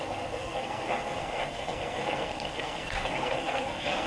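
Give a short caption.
A field of stock-car V8 engines running together, heard as a thin, rattling drone played off an old vinyl record, with a few sharp clicks from the record surface. The engine sound grows slowly louder.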